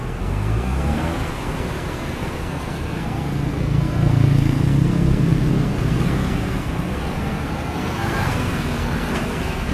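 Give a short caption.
Komatsu 1.5-ton forklift engine running as the truck is driven around.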